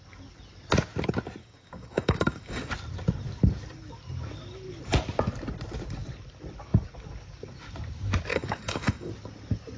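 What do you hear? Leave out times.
A small hand axe chopping and splitting short lengths of firewood.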